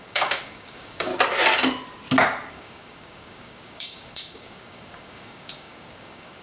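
Glass bottles and kitchen utensils being picked up and set down on a stone countertop: a short clatter, a louder knock about two seconds in, then two sharp, ringing glass clinks a moment apart.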